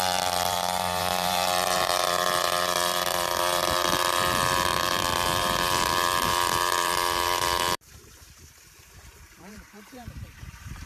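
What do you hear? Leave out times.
Small engine of a motorised knapsack sprayer running steadily at high speed.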